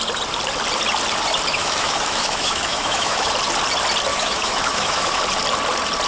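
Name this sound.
stream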